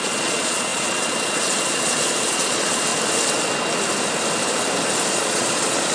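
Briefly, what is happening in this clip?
Fire engine running at the scene with its water pump working: a steady rushing hiss.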